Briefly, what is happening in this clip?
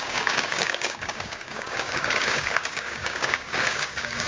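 Newspaper pages rustling and crinkling as a baby grabs and scrunches them, on and off.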